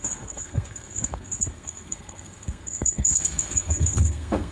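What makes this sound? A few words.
kitten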